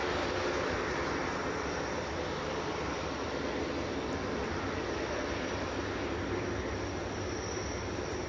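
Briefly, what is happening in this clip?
Steady distant rumble and hiss of an approaching diesel-hauled freight train still far off down the line.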